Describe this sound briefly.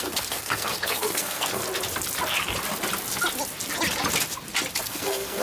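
Water from a garden hose spraying and splashing onto a car's bodywork, with hands scrubbing and wiping the wet panels. It makes a steady hiss broken by scattered splashes and slaps.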